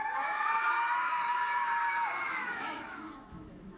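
A class of young children shouting out together in one long, drawn-out cry of surprise, rising at the start and fading away after about three seconds.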